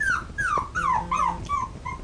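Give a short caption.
Young Havanese puppy whimpering.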